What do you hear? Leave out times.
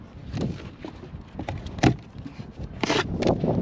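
Cardboard cases and plastic oil jugs being handled and set down: a run of irregular knocks, thumps and cardboard scuffs.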